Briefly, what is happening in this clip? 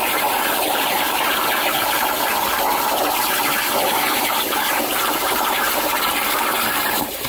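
CNC plasma cutter cutting metal plate: a loud, steady rushing hiss of the arc and air.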